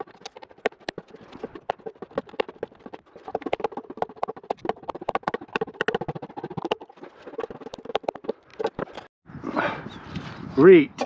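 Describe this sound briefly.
Repeated sharp knocks of a small axe cutting into a length of ash.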